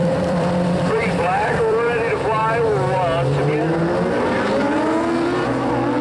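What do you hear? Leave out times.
A pack of dwarf race cars with small motorcycle engines racing on a dirt oval. Several engines sound at once, each rising and falling in pitch as the cars accelerate out of the turns and lift off going in.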